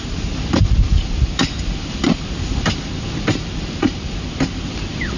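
A hand hoe chopping into dry field soil, about nine strikes in a steady rhythm, roughly one every two-thirds of a second.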